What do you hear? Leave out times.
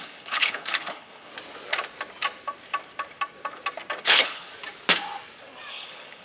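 Fast foosball play on a Bonzini table: rapid sharp clacks and knocks as the ball is struck by the players on the rods and bangs off the table walls. The clacks come in quick flurries.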